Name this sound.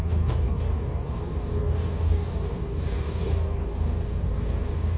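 bus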